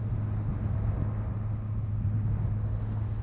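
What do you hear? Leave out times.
Motorboat engine running steadily while under way, a constant low hum, with wind buffeting the microphone and water rushing past the hull.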